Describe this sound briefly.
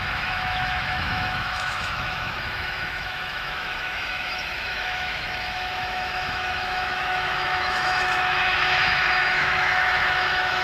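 Tupolev Tu-204 twinjet's engines running: a steady jet whine of several fixed tones over a broad rushing roar.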